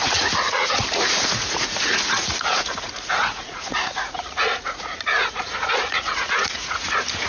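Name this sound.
dog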